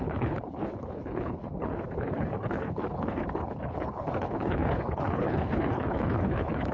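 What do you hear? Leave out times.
Strong wind buffeting the microphone, a loud rumbling rush that swells and eases.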